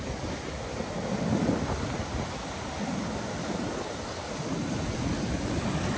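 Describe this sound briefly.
Heavy surf breaking on a pebble beach.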